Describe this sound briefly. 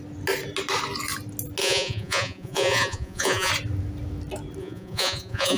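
A metal spoon stirring chopped vegetables and water in an aluminium pressure cooker, scraping and clinking against the pot in about a dozen quick, irregular strokes.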